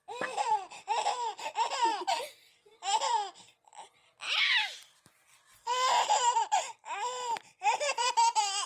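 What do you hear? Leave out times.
A baby laughing in high-pitched runs of quick 'ha-ha-ha' bursts.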